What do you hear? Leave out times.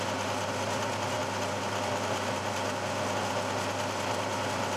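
Bridgeport milling machine running steadily, its spindle motor giving an even hum with several steady tones, while a drill spot drills holes in a steel plate.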